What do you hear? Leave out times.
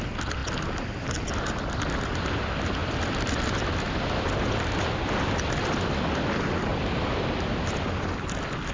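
Heavy wind buffeting a helmet-mounted GoPro's microphone as a mountain bike descends a trail at speed. The bike rattles and knocks over bumps.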